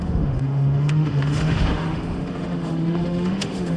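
A boat engine drones steadily out on the lake. Its pitch dips shortly after the start, climbs back about a second later and then creeps slowly up. A few sharp clicks come at the start, about a second in and near the end.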